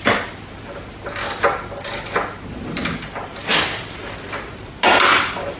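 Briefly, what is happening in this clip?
Scattered clinks and knocks of tools on metal.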